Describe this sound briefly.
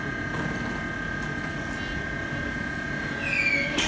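ÖBB 4746 electric multiple unit at a standstill, its transformer giving a steady, loud high-pitched whine.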